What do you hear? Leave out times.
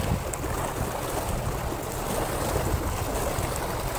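Steady wash of choppy water lapping against the shore.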